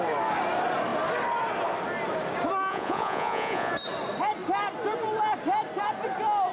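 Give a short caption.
Arena crowd: many voices talking and shouting over one another.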